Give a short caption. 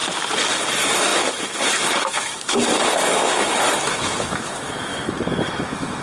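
Plastic sheeting, paper and cardboard crinkling and rustling as a gloved hand digs through dumpster trash.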